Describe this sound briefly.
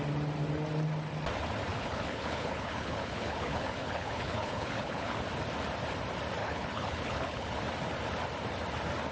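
Rain-swollen lake water pouring over a concrete spillway and weir into churning white water, a steady, loud rush of falling water.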